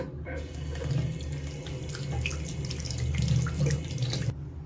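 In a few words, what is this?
faucet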